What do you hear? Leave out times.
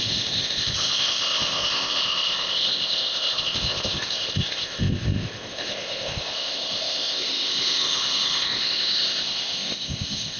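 A 16 mm scale live-steam garden-railway locomotive running, with a steady hiss of steam. Irregular dull low bumps come through.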